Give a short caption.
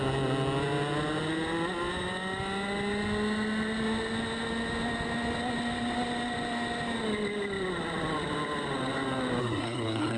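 IAME 125cc TaG two-stroke kart engine at race pace, heard onboard. Its revs climb in long pulls and fall sharply off the throttle for corners.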